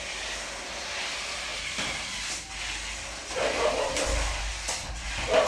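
Two battery-powered RC stunt cars running on a tile floor: a steady hissing whir of small electric motors and wheels, with a few sharp plastic knocks as the cars ram into each other.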